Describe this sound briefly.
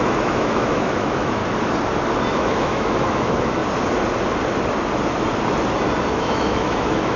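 Fast river water rushing over rapids and boulders, a steady, unbroken noise.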